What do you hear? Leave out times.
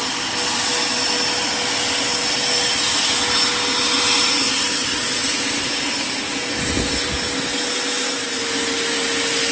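MD 600N RC helicopter's model turbine engine and electric ducted fan running steadily.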